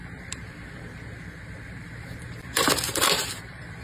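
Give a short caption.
Clear plastic nail boxes clicking and tapping as they are handled and set down.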